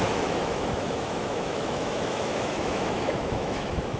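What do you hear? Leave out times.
Ocean surf breaking on the beach.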